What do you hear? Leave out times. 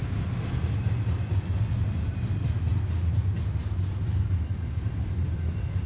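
Double-stack intermodal freight train's well cars rolling past: a steady low rumble of steel wheels on rail, with rapid clicking from the wheels over the rail and a few brief high-pitched wheel squeals.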